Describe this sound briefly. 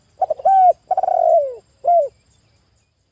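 Spotted dove cooing.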